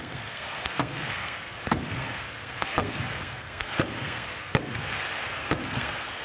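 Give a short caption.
Aerial firework shells bursting in quick succession at a fireworks display.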